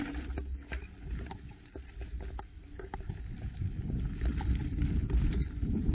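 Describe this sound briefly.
Mountain bike riding down a dirt trail: tire noise on loose dirt and rattling over bumps.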